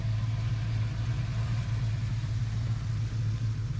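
1983 Dodge Ramcharger's engine idling, a steady low hum that holds even.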